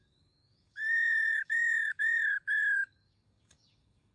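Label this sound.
laughingthrush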